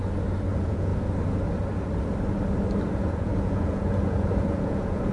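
Low, steady diesel engine rumble with a held hum, from the locomotive of an approaching freight train heard at a distance.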